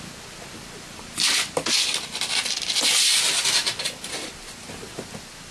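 Rustling and scratching of a kitten's claws on towels and cardboard as it scrambles about in a box. There are a few short scrapes about one to one and a half seconds in, then a longer rustle about two and a half seconds in.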